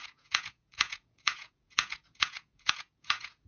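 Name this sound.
sewing machine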